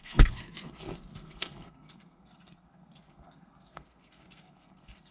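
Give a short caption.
A toothbrush scrubbing the inside of a marine diesel's raw-water pump housing, with the impeller out.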